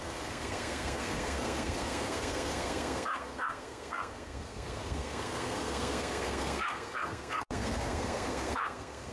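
Shallow mountain stream rushing steadily over rocks, with a small Maltese dog giving a few short yips and barks.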